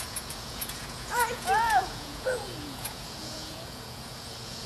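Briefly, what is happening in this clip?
Children playing on a trampoline, giving high, wordless shouts and calls in short clusters.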